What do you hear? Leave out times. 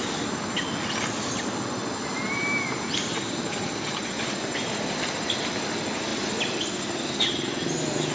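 Steady high-pitched insect drone, one unbroken tone throughout.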